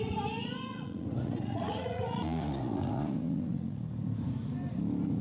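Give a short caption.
Motorcycle engine revving up and down repeatedly as riders hold wheelies, with rising and falling swells of engine pitch several times, over the chatter of a crowd.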